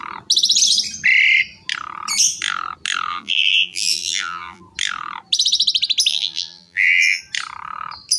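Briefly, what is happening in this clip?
Javan pied starling (jalak suren) singing loudly and almost without pause, a fast medley of short whistles, chirps and slurred notes broken by stretches of harsh, rasping chatter.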